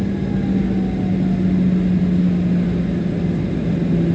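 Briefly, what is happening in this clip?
Steady cabin rumble inside a Boeing 737-800 airliner, with a constant low engine hum under it.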